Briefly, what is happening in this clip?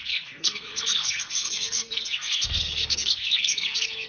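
A flock of budgerigars chirping and warbling, many calls overlapping without a pause.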